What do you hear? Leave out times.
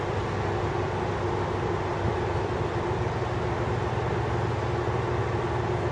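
Diesel railcar engine running with a steady low drone.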